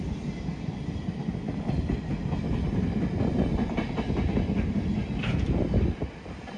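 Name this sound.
steam locomotive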